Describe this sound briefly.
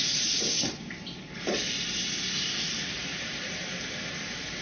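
Water running from a tap.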